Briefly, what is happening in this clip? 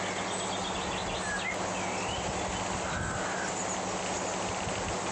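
Outdoor nature ambience: a steady noise bed with a low hum under it and scattered short bird calls.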